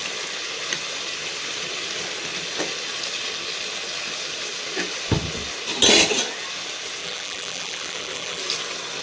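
Crab gravy in a steel kadai sizzling steadily, the masala just thinned with water. About five and a half seconds in there is one loud metallic clank against the pan, with a softer knock just before it.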